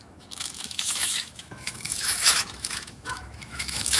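Dry, papery onion skin crackling and tearing as a kitchen knife peels a whole onion, in a series of irregular scrapes, loudest a little past halfway.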